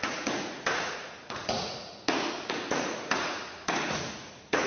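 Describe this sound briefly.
Tap shoes' metal taps striking a dance-studio floor in fast, continuous rhythmic combinations of crisp clicks and heavier heel drops, with a few brief pauses.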